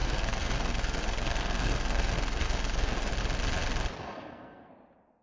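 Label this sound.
machine gun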